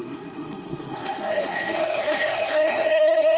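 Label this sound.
steam locomotive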